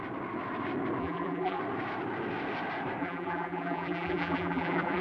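Steady jet engine noise of a jet aircraft in flight, an even rushing sound that swells a little near the end.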